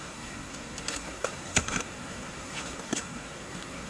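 A few faint clicks and taps from fingers handling a miniature cardboard pizza box and its lid, the sharpest a little under halfway through.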